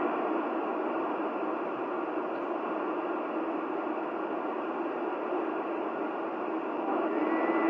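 Steady hiss of static from a CB radio's speaker on an open channel between transmissions, with no station talking; it swells slightly near the end.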